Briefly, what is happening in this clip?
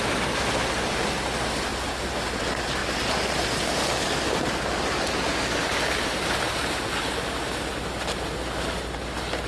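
Wind rushing through the forest and over the microphone, swelling in gusts.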